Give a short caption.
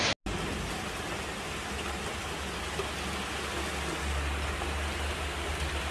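Heavy rain mixed with hail pouring down, a dense steady hiss.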